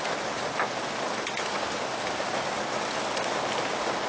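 Steady background hiss with a few light, sparse metallic clicks from a wrench tightening the rear brake caliper bracket bolts.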